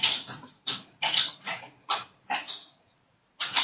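A dog barking in a quick series of short barks, with a brief pause before the last bark near the end.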